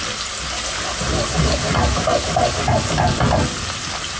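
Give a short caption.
Garlic and spring onion stems sizzling in hot oil in a non-stick wok.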